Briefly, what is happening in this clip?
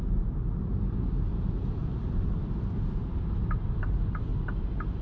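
Steady low road and tyre rumble inside the cabin of a 2021 MINI Cooper S E ALL4 Countryman plug-in hybrid on the move.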